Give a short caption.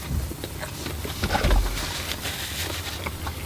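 A man chewing a mouthful of chicken, lettuce and tomato tortilla wrap, with soft, irregular mouth clicks and crunches.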